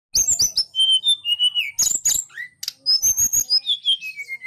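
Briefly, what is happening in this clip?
Male sulingan gunung, a blue-and-orange flycatcher, singing almost without pause: a rapid run of varied high whistled phrases full of sweeping up-and-down slurs and quick trills, broken only by brief gaps.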